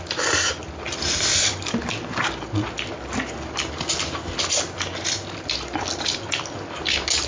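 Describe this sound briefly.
Eating at a table: noodles slurped.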